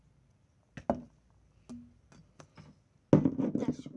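Small glass bottle knocking against hard surfaces as it is handled and set down on a table: a sharp double knock about a second in, a few lighter taps, then a louder burst of clatter near the end.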